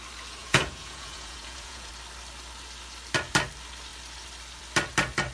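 Mutton chops in masala sizzling steadily in a frying pan. Utensils knock sharply against the pans as the last of the masala is scraped out of a steel pot into it: single knocks at the start and about half a second in, two just before the middle of the back half, and three in quick succession near the end.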